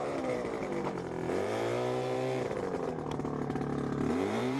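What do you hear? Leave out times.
Ski-Doo snowmobile's Rotax 503 two-stroke twin engine revving up and dropping back over and over.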